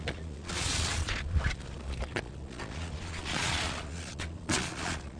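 Nylon parachute canopy and stuff sack rustling as they are handled, in two longer swishes, with a few light taps or clicks between them.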